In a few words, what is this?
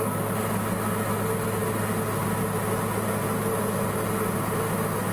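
machinery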